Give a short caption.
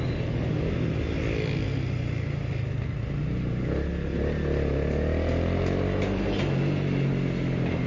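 Motorcycle engine heard from on the bike, running at low speed in traffic.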